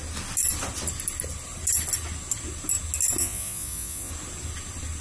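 Metal spoon scraping and clinking against a ceramic plate while heaping dry soya chunk powder over a batter-coated soya stick: a few short scrapes, roughly one every second or so.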